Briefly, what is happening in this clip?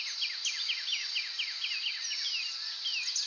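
Steady high-pitched insect drone with songbirds singing.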